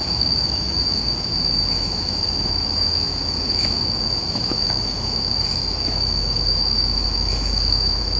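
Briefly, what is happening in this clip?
Night insects trilling in one continuous, steady high-pitched tone.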